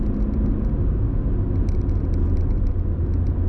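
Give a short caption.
A car driving, with the steady rumble of engine and road noise throughout. Clusters of light clicks come through now and then.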